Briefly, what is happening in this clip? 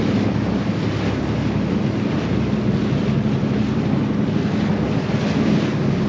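Small passenger boat's engine running steadily under way, with water rushing past the hull and wind buffeting the microphone.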